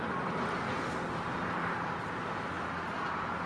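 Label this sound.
jet engine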